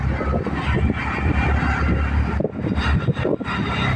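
Auto-rickshaw engine running steadily with road noise, heard from inside the moving rickshaw.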